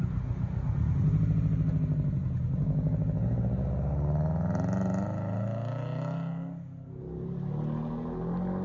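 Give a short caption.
Sports car engines running at low speed as the cars pull out and drive off, a deep steady engine note for most of the stretch.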